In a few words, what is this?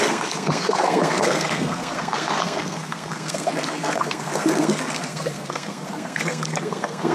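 kayak paddle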